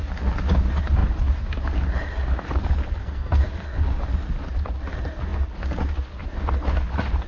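Low rumble of wind buffeting the camera's microphone, with scattered clicks and crunches of mountain bike tyres on loose gravel and stones during a steep uphill climb.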